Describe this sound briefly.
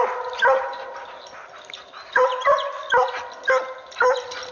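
A Russian hound baying as it drives a hare on a hot scent.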